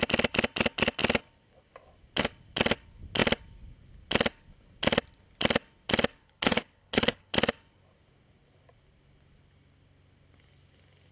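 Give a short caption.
Polarstar air-powered airsoft M4 firing: a fast burst of about a dozen sharp cracks.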